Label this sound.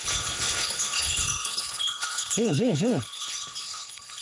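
goat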